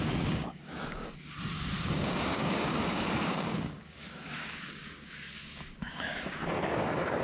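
Long breaths blown onto a glowing char cloth ember to feed it, a rushing of air that comes in about three puffs with quieter gaps between.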